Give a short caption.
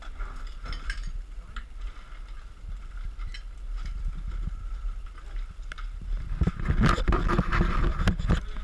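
Movement noise on a body-worn camera: clothing and gear rustling, scuffing and bumping as an airsoft player moves and climbs, with scattered clicks and a low rumble.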